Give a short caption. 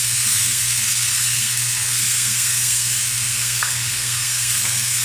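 Onions and tomatoes sizzling in oil in a nonstick wok while a plastic spatula stirs and scrapes them.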